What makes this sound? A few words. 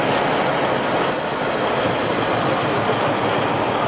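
diesel locomotive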